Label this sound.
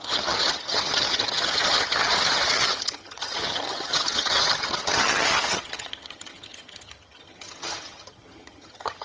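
plastic bag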